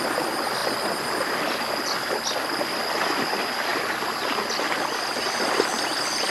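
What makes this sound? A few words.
water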